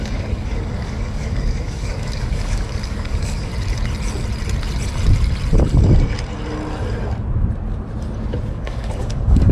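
Wind buffeting the microphone: a steady low rumble with two stronger gusts, one about halfway through and one near the end.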